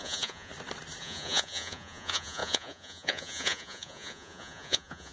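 Glossy catalog pages being turned quickly by hand: short, irregular paper swishes and rustles, roughly two a second.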